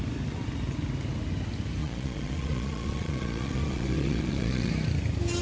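Road traffic passing close by: a steady low rumble, with one motor vehicle's engine, likely a motorcycle, swelling louder from about two and a half seconds in. A brief tone sounds just before the end.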